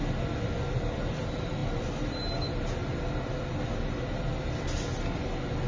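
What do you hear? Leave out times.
Bakery dough sheeting machine running, its canvas conveyor belt carrying flatbread dough under the rollers.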